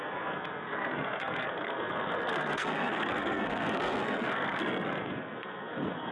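Whitewater rushing and churning through a concrete weir chute as a paddled boat drops down it, a loud, steady roar of water that swells through the middle and eases off near the end.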